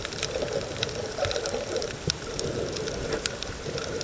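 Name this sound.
underwater ambience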